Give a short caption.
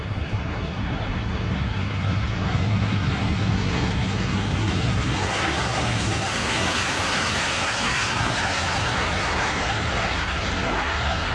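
Jet airliner passing.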